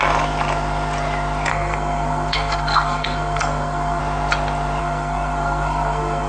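A few faint, short clicks and taps of metal gear-lever parts being handled as the dust cap is worked onto a Ferguson TED20 tractor gear lever, over a steady low hum.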